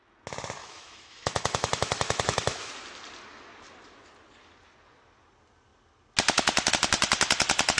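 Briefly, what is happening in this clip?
Automatic weapons firing on a range.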